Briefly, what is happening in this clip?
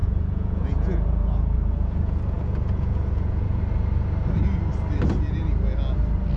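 Steady low rumble of an idling vehicle engine.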